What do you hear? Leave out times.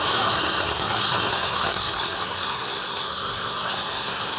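New Holland 640 tractor's diesel engine running steadily as it pulls a disc plough through the soil.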